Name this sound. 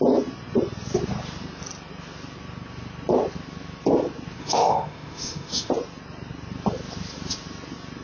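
footsteps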